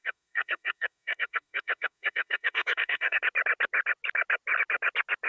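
A kingfisher calling in rapid, repeated short harsh notes, first in groups of three or four with brief gaps, then in an unbroken run from about two seconds in.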